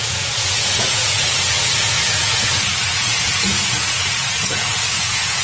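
Chopped goose pieces sizzling in a hot wok as they are stir-fried, with a ladle stirring through them over a steady frying hiss.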